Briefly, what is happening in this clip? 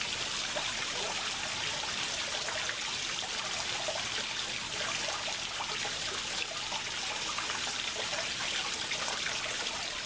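Water falling and splashing steadily into a koi pond, an even, unbroken trickling wash with no pauses.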